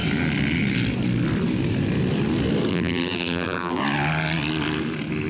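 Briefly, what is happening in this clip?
Motocross dirt bikes racing on the track, several engines revving up and down through the gears and overlapping.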